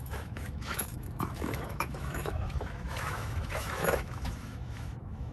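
Handling noise from a phone camera being moved down under a pickup truck: irregular rustles, scuffs and light clicks, dying away near the end.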